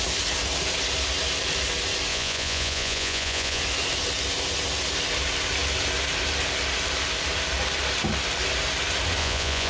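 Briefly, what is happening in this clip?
Chicken, mushrooms and vegetables sizzling as they fry in a stone-coated nonstick wok while a wooden spatula stirs them, with scattered light knocks of the spatula against the pan.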